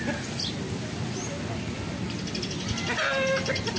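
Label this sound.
chicken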